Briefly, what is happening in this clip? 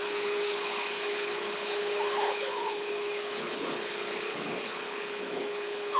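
Vacuum cleaner running steadily: a constant rushing hum with one held tone, unchanging throughout.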